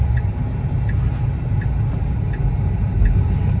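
Low, steady road and tyre rumble inside a Tesla electric car's cabin as it drives slowly, with the turn-signal indicator ticking faintly about every 0.7 seconds.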